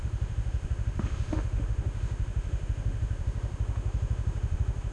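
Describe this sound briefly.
Continuous low rumble of wind buffeting the microphone.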